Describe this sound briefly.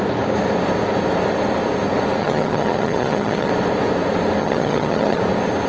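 Ship's engine-room machinery running: a loud, steady drone with several steady hums, unchanging throughout.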